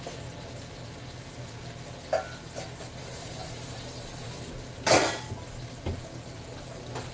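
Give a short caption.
Kitchenware handled at the stove: dishes, pots and utensils knock and clink now and then.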